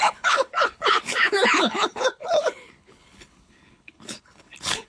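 Laughter and unclear voices for about three seconds, then a short quiet stretch broken by two brief noises near the end.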